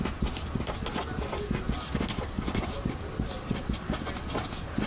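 Pen writing on paper: a run of short, irregular scratches and taps from the strokes, over a steady low background hum.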